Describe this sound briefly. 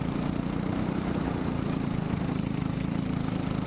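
Briggs & Stratton LO206 single-cylinder four-stroke kart engine at racing speed, heard from the kart itself.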